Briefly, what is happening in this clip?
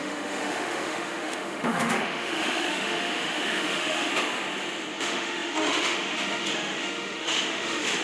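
Crab shells being crushed and stirred with a wooden utensil in a stainless steel saucepan.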